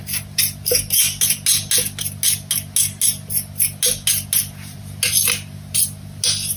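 Metal fork scraping sticky rye sourdough starter off a metal spoon into a glass jar: a quick, uneven series of light metallic clicks, about three or four a second.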